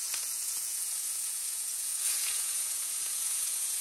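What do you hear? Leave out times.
Ground wild boar patties sizzling steadily as they fry in oil in a stainless steel frying pan, with a few light ticks along the way.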